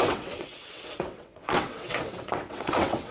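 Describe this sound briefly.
Corrugated sheet-metal wall panel being handled and set into place: irregular scraping and rubbing.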